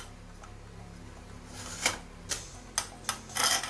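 Metal clicks and clinks from a Premier aluminium pressure cooker's lid and whistle weight being handled. A few sharp clicks come about two to three seconds in, then a short run of clinks near the end as the weight is set onto the vent pipe, all over a steady low hum.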